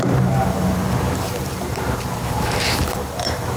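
A few faint, sharp metallic clicks, about four spread through, as a wrench works the lock nut on a Vespa GTS mirror stem. A low steady hum fades out in the first second.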